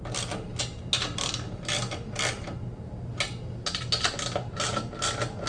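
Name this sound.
ratchet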